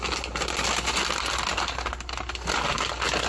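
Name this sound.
plastic bag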